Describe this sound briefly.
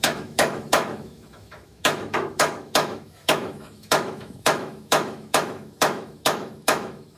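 Hammer striking the steel frame of an excavator cabin: a few scattered blows over a steady low hum.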